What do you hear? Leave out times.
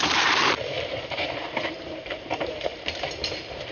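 Mountain bikes coming down a rocky trail: tyres crackling over dry leaves and rock, with clicks and rattles from the bikes.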